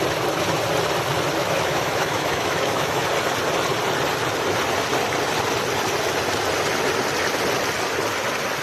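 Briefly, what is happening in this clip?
Waterfall pouring down a tiered rock face: a loud, steady rush of falling water.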